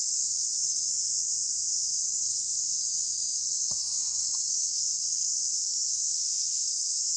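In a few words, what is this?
insects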